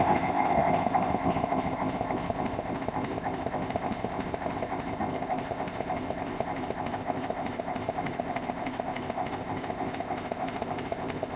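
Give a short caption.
Outside cylinders of a 5-inch gauge Royal Scot model steam locomotive chassis running on compressed air, the inside cylinder disconnected.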